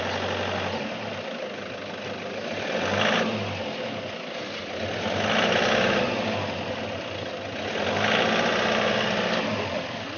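Toyota pickup's engine pulling under load up a steep slope of deep mud, rising and falling in three surges of revs a couple of seconds apart.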